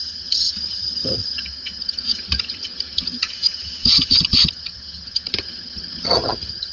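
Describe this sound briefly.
Underwater sound on a closed-circuit rebreather wreck dive.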